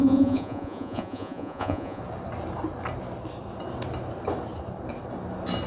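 Close-miked eating sounds: a short hummed 'mmm' right at the start, then scattered soft clicks and taps as fingers pick rice grains off a ceramic plate and she chews.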